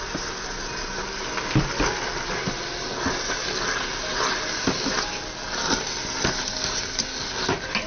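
Wooden spoon stirring pulled chicken in barbecue sauce in an Instant Pot's stainless steel inner pot on sauté mode, with the food sizzling and the spoon knocking irregularly against the pot, loudest about one and a half seconds in.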